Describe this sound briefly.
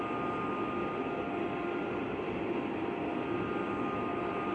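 Steady background hiss and hum.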